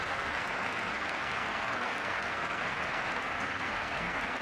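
Large stadium crowd applauding steadily and loudly.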